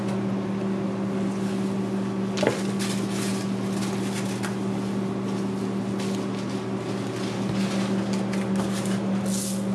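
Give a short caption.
Steady mechanical hum of kitchen equipment, a low drone that does not change. Over it come soft rustling hiss and a few light taps as seasoning is shaken and rubbed onto a raw beef roast.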